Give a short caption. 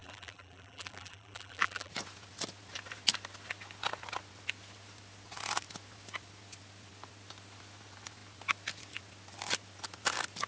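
Scattered small clicks, taps and rustles of hands handling a plastic servo, its wire lead and small tools on a workbench.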